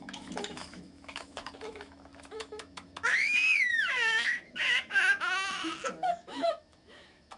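Baby laughing: about three seconds in, a loud high-pitched squeal that rises and falls, then a run of quick pulsing laughs and lower giggles. Before that, only faint clicks.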